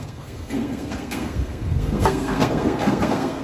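Vertical form-fill-seal packaging machine running with a steady low hum; from about half a second in, a rushing pour of product dropping from the multihead weigher down the forming tube into the bag builds up, loudest near the end, with a few sharp knocks.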